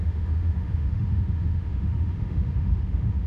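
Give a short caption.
Cabin noise of a Boeing 787-8 on its takeoff roll: a low engine and runway rumble that grows steadily louder as the jet accelerates, with a few faint steady tones above it.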